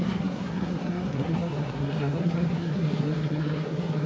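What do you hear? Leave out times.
Car engine running and tyre noise on the road, heard from inside the cabin while driving.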